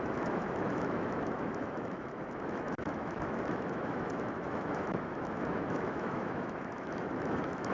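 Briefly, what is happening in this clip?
Steady rush of wind past a worn camera's microphone, mixed with skis sliding and hissing over groomed snow as a skier glides downhill.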